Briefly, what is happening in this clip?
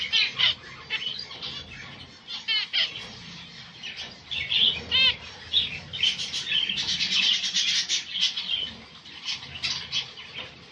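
A cage of zebra finches calling.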